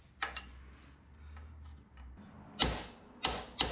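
Hammer striking a steel pin punch held against a metal fitting on the engine: three sharp metallic strikes with a slight ring, starting about three seconds in. A light knock comes about half a second in.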